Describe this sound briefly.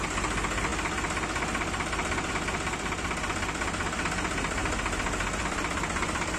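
New Holland 3630 TX Plus tractor's three-cylinder diesel engine idling steadily, with a rapid, even beat.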